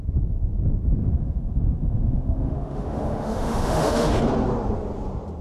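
An SUV driving past over grassland. Its engine and tyre noise build to a peak about four seconds in and then fade, over a steady low rumble.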